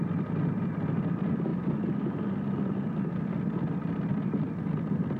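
Single alcohol-injected Allison V12 aircraft engine of a modified pulling tractor idling steadily with a low, even rumble.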